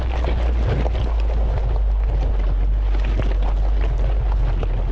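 Off-road vehicle driving over a loose, rocky gravel logging road: a deep steady rumble with the crackle and clatter of stones crunching under the tyres.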